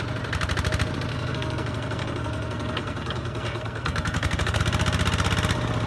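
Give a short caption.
Two-wheel walking tractor's single-cylinder diesel engine running with a rapid, even knock, hauling a loaded trailer through deep mud.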